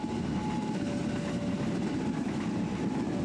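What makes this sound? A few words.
level crossing alarm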